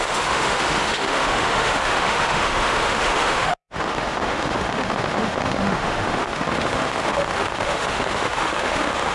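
Steady rain falling on a plastic tarpaulin shelter and muddy ground. The sound cuts out for a split second about three and a half seconds in, then carries on unchanged.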